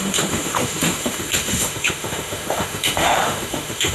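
A person chewing rice with the mouth open: faint, irregular wet lip smacks and mouth clicks, a few a second.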